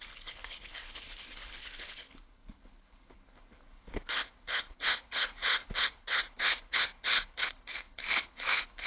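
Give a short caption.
Sponge dabbing white paint through a star stencil onto a kraft paper bag.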